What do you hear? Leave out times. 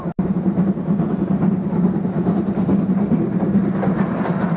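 Passenger carriages of a steam-hauled train rolling past close by, wheels clicking over the rail joints.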